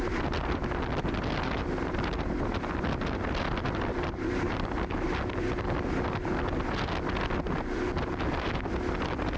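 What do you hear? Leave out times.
Wind buffeting the microphone over the steady drone of a small boat's engine running at speed, with the hull pushing through choppy water.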